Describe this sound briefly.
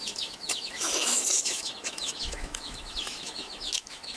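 Close-up wet chewing and lip-smacking while eating deep-fried puri dipped in vegetable curry: a run of quick, irregular mouth clicks and smacks.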